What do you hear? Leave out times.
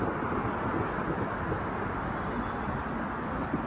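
Steady city traffic noise from a wide avenue far below, an even rumble and hiss without distinct events.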